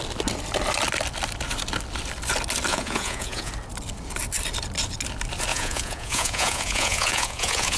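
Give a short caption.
A knife prying and scraping at a corroded metal Wehrmacht gas-mask filter canister, opening it, with irregular crackling, crunching and scraping throughout.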